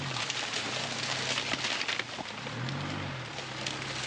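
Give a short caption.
Tyres of a 4x4 pickup crawling over dry bamboo and dead grass, a dense crackle of snapping stalks and leaves, over the truck's low engine hum.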